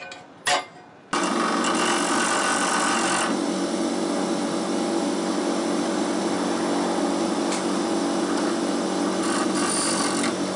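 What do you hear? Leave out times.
Metalworking on small sheet-steel parts.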